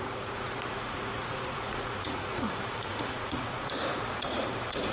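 Small pin punch struck with a hammer, driving the retaining pin out of a planet gear axle in an MG overdrive planet carrier: sharp metal-on-metal taps, a few faint ones at first, then louder ones about twice a second in the second half. The pin is stuck and hard to shift.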